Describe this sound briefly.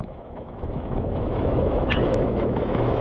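Boat's outboard motor running steadily at cruising speed, with wind and water rushing past the hull.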